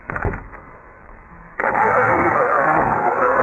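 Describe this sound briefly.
Traxxas Slash 4x4 RC truck with a Velineon VXL brushless motor, knocking and scrabbling on gravel as it rolls over. It goes quiet apart from a couple of clicks.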